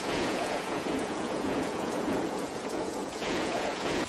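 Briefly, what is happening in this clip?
Torrential rain pouring down in a storm-force wind, with a deep rumble under the rain.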